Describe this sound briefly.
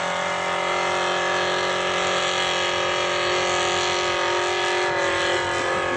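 Off-road 4x4 engines working hard in mud and slush.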